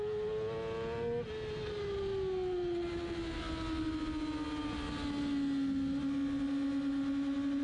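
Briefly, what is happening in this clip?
2007 Yamaha R6 race bike's inline-four engine, heard onboard, rising and falling in pitch as the throttle is worked through wet corners.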